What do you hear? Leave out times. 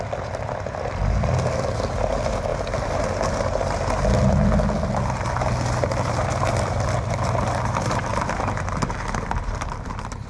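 A motor vehicle driving.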